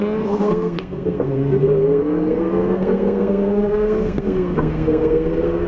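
Car engine accelerating hard through the gears, heard from inside a car's cabin. Its pitch climbs, drops with an upshift about half a second in, climbs again for about three seconds, then a short sharp crack comes with the next shift and the pitch falls and starts rising again.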